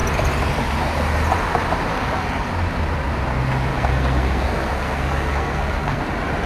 Soundscapes > Urban
A busy road at dusk. Some crickets and birds can be heard. The road is bumpy so you can hear the cars bumping up and down softly in the distance.
road, thump, street, traffic, cricket, cars, field-recording